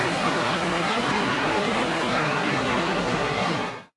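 Steady outdoor background noise, an even rushing hiss with no voices, fading out at the very end.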